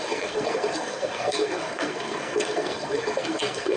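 Crab legs being picked apart by hand: soft, wet shell-and-meat handling noises with a few sharp snaps of shell.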